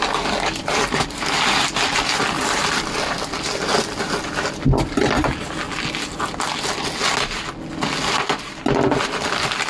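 White plastic mailer bag crinkling and rustling as it is cut open with a kitchen knife and torn apart by hand, with several louder rips a little past halfway and again later on.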